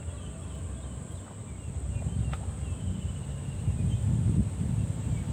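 Outdoor ambience with insects giving a steady, high, continuous trill, with a few faint chirps. An uneven low rumble, likely wind on the microphone, swells from about one and a half seconds in and becomes the loudest sound.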